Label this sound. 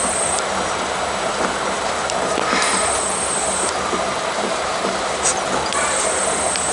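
insect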